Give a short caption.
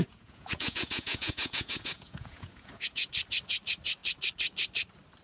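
A feeder steer mooing.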